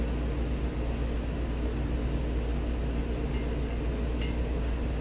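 Steady low hum of a running motor, with two faint ticks about three and a half and four and a half seconds in.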